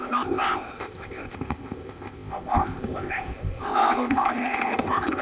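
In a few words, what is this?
players shouting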